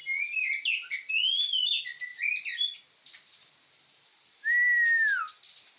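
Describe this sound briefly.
Oriental magpie-robin (kacer) singing loud, varied whistled phrases of quick rising and falling notes, in about six bursts with short pauses between them.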